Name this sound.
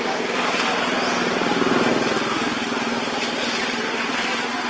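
vehicle engine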